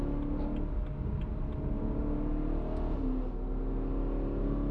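BMW E92 M3's V8 with a modified exhaust (pre-cat delete, aftermarket rear silencer), heard from inside the cabin while accelerating. The engine note climbs steadily, drops at an upshift about three seconds in, then climbs again and drops once more at a second shift near the end.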